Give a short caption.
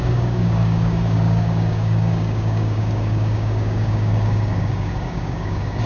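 Jeep YJ engine idling from inside the cab just after a cold start at about −14 °C, running a little rough.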